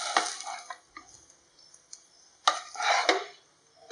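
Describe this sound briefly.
Egg fried rice sizzling steadily in a nonstick pan on high heat while a spatula tosses and scrapes it through.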